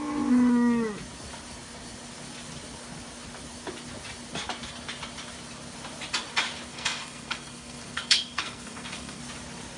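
One drawn-out moo from cattle, about a second long, rising then falling, at the start. Under it runs the steady hum of the electric fan over the steel squeeze chute, and in the middle there is a scattered run of metal clanks and rattles from the chute.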